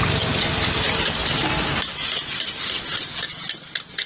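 Metal spatula scraping and clacking against a wok, about four strikes a second, as char koay teow noodles and duck egg are stir-fried, with sizzling. A low hum cuts off about two seconds in and the sizzle falls quieter, leaving the spatula strikes.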